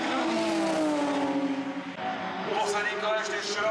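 Racing car engines at high revs passing on the main straight. One car's engine note falls away over the first two seconds as it goes by. After a brief dip, another car's engine comes in with a rising, wavering pitch.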